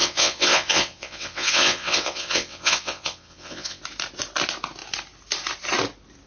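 Small jewellery packet crinkling and tearing as it is opened to take out a bracelet: irregular rustles, loudest about one and a half seconds in.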